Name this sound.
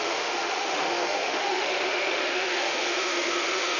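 coffee grinder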